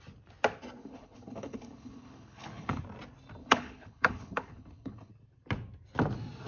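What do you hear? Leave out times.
Handling noise from the plastic case of a Crown CRC 9950 radio cassette player being touched and shifted on a wooden table: a string of knocks and thunks with rubbing in between.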